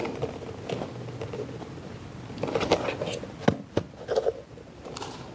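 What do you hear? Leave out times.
Plastic freezer bag crinkling and rustling as crumbled soil is tipped into it, with irregular crunches and crackles of the soil and bag.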